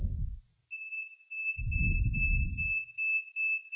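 A piezo buzzer driven by an Arduino as a proximity alarm from an ultrasonic distance sensor, starting about a second in and beeping a high-pitched tone a few times a second: the sensor is picking up something in range, and the beeps come faster the nearer it gets. Low muffled rumbles near the start and in the middle.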